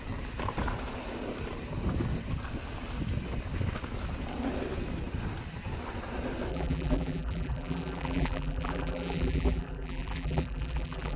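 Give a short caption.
A mountain bike rolling fast down a dirt singletrack, heard through an action camera's microphone. Wind buffets the microphone and the tyres rumble over the ground, with frequent knocks as the bike goes over bumps.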